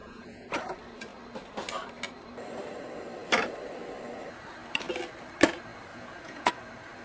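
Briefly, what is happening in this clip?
Kitchen clatter.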